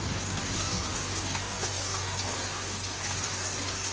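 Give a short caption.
Steady rain falling, an even hiss with scattered faint drips, over a low steady hum.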